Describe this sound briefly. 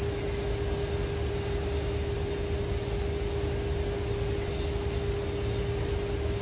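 Neoplan AN440 transit bus with a Cummins ISM diesel cruising steadily at about 70 mph: a loud, even, low engine and road rumble with a constant whine held over it.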